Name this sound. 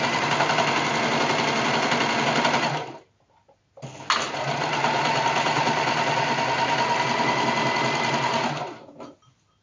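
serger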